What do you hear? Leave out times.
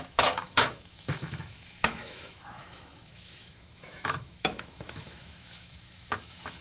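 Ground beef sizzling steadily in a nonstick frying pan while chopped onion is tipped in from a plastic cutting board and stirred through with a plastic spatula.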